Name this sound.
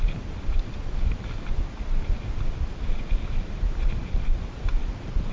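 footsteps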